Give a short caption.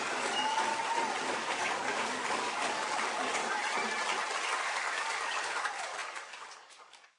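A large audience applauding in a long, steady ovation, with voices cheering and calling out over the clapping.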